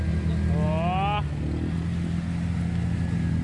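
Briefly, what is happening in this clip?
An ATV engine runs under load as the quad pushes through deep muddy water and bogs down.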